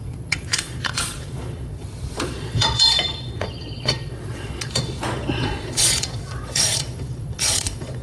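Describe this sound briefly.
Hand ratchet with a socket clicking as bolts are tightened on a tractor's pedal linkage bracket. Scattered metal clicks come first.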